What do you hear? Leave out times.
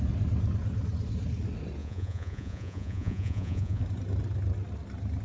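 A vehicle engine running, a steady low rumble.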